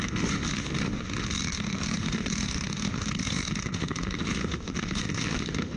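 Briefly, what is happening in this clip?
Continuous rolling noise and wind buffeting on a handlebar-mounted camera while riding over paved path, with a steady low rumble and fast small rattles from the bumps.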